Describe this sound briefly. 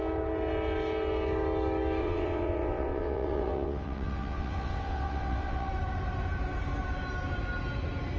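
Norfolk Southern freight locomotive air horn sounding the grade-crossing signal, long, long, short, long, over the low rumble of the approaching train.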